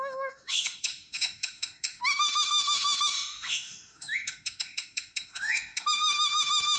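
Crimson rosella calling: a short call at the start, then two rapid runs of repeated chattering notes, about ten a second, about two and six seconds in. Sharp clicks are scattered between the runs.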